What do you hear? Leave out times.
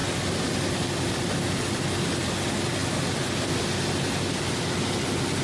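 Massey Harris 726 combine harvester running while threshing: a loud, steady mechanical din of its engine and threshing works, with a constant low hum under it.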